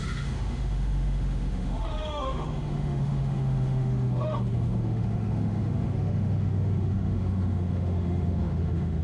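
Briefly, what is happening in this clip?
Koenigsegg Regera's twin-turbo V8 heard from the open cockpit under hard acceleration.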